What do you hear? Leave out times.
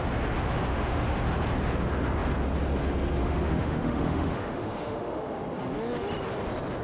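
Motorbike engine running and revving in traffic, with wind rush.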